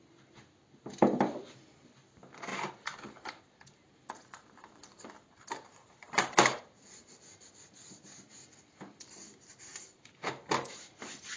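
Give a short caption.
Handling noise: hands rubbing together and small objects being picked up and put down on a dresser top, in irregular knocks and rustles.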